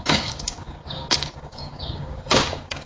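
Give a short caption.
A machete chopping into a wooden pole.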